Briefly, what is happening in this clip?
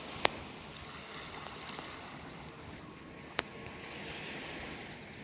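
Small waves washing gently on a cobble beach, the sound of the water swelling and easing.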